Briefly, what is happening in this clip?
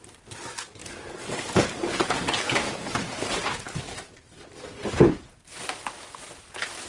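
Bubble-wrapped packages and plastic pouches crinkling and rustling as a cardboard box of them is tipped out and spread across a wooden floor.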